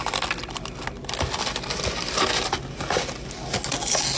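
Cardboard box of a microwave poutine meal being handled and opened: rustling and crinkling of the carton and its packaging, with scattered clicks and a louder crackle near the end as the tray is pulled out.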